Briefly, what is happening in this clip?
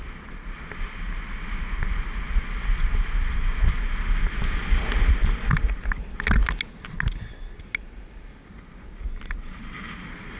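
Edges scraping and hissing across hard-packed, tracked-up snow on a downhill run, swelling and fading turn by turn, with a low wind rumble on the microphone. Several sharp knocks come over bumps in the snow.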